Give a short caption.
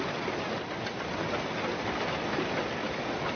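Heavy rain pouring steadily onto a tile roof and its metal sheeting: a dense, even rush that does not let up.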